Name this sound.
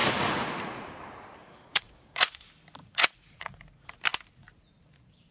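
rifle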